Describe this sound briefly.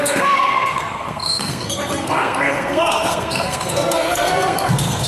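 Gym crowd and players talking over one another in a large echoing hall, with a basketball bouncing on the hardwood court.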